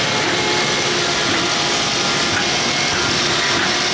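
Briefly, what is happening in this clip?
CNC tube bending machine running: a steady mechanical hum with a faint held tone and occasional light clicks.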